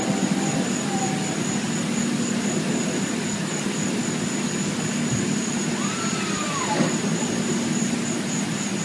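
Insects chirring outdoors in a steady, high, finely pulsing trill over a low hum. A single faint whistle rises and then falls about six seconds in.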